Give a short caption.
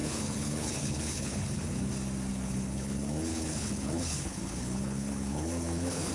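Classic Ford Escort engines running and revving as the cars pull out onto the road.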